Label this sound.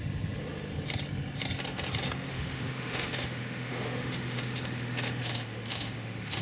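vehicle engine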